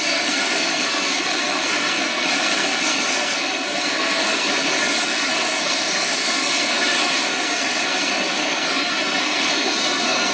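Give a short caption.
Gas blowtorch flame burning with a steady, loud rushing noise as it heats an aluminium joint for Lumiweld brazing.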